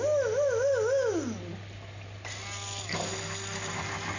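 A wavering 'oooh' tone that rises, trembles and falls away. About three seconds in, an electric immersion blender starts up and runs steadily in a pot of pumpkin soup, puréeing it.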